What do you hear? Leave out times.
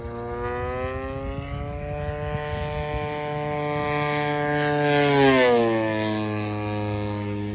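Electric motor and propeller of a 6S-powered E-flite T-28 RC airplane making a fly-by pass.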